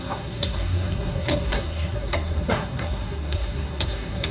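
Metal spatula and ladle clanking against a wok as noodles are stir-fried, with food sizzling. There are about eight sharp, irregular clanks over a steady low rumble.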